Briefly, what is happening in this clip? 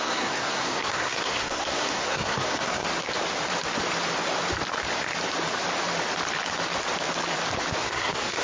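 Steady rain with many sharper drop sounds scattered through it.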